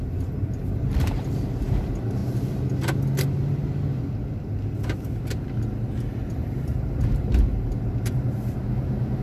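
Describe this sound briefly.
Inside a moving car's cabin: a steady low engine and road drone, with several light clicks and rattles scattered through it.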